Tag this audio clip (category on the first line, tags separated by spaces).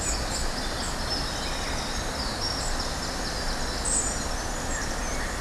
Soundscapes > Nature
artistic-intervention data-to-sound Dendrophone natural-soundscape raspberry-pi sound-installation